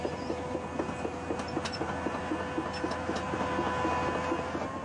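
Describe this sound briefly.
Underground pipe-laying machine running.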